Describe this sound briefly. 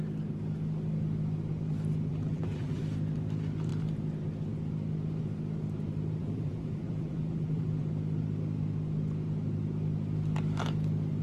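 Steady low machine hum in the room, several even tones held without change. A few faint clicks and scrapes come through it as a spoon works spread out of a small metal can.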